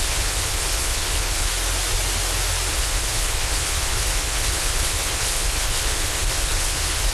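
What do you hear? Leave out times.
Loud, steady static hiss with a low electrical hum underneath, unchanging throughout; no puppy or room sounds stand out above it.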